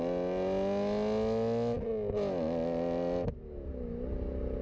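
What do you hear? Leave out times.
BMW E93 M3's 4.0-litre V8 accelerating hard through a full headers-back aftermarket exhaust.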